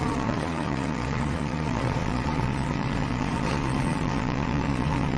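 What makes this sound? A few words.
trencher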